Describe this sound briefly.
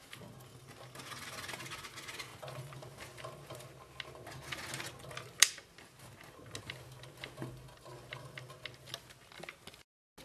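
Degu rustling in shredded paper bedding in its nest box, with scattered sharp clicks and taps.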